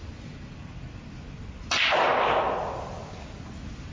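A snooker cue strikes the cue ball with a sharp click about two seconds in, followed by a rushing noise that fades away over about a second.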